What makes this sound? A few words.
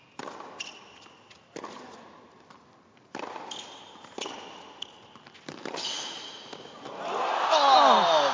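tennis rally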